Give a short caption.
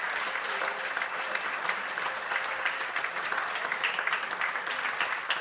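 Audience applauding.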